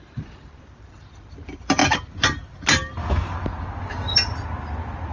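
A metal stovetop kettle set down on the worktop beside the hob: three sharp clanks close together, then a single ringing clink of metal a little later.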